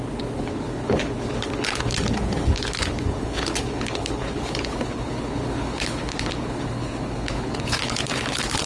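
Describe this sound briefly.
Bakery kitchen handling sounds: plastic crinkling and rustling with scattered sharp clicks and knocks, ending in a denser burst of rustling. A steady low hum runs underneath.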